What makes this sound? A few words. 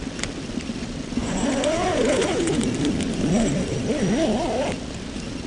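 dog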